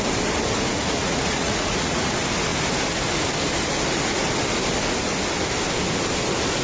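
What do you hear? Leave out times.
Waterfall: falling water rushing in a steady, unchanging wash of noise.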